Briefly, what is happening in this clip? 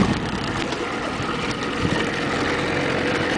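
A mini racing boat's 40 hp outboard motor running at speed.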